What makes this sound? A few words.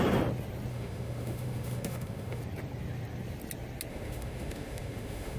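blowing on fire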